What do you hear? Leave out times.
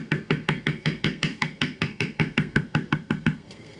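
A steel leather beveler being struck rapidly with a maul, beveling the cut lines of a floral design in damp veg-tan leather.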